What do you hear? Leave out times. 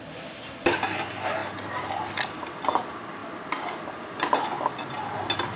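Clinks and clatter of stainless-steel kitchenware being handled.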